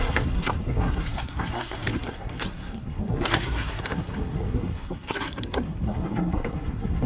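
Strong wind rumbling on the microphone, with water slapping and splashing at the side of a kayak, a run of short sharp splashes and knocks, as a hooked smallmouth bass is brought alongside.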